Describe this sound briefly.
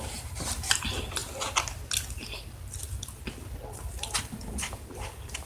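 A person chewing a mouthful of enchilada close to the microphone, with frequent irregular wet mouth smacks and clicks. A steady low hum runs underneath.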